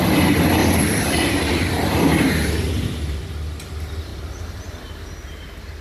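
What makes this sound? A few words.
train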